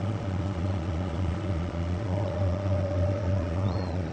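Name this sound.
boat engine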